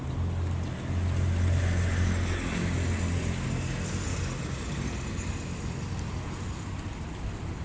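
Low engine hum of passing road traffic, swelling over the first few seconds and then easing off.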